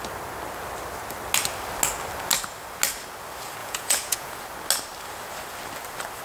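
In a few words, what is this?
wood chopping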